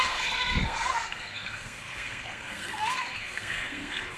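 A goat bleating several times, short wavering calls, with a dull thump a little under a second in.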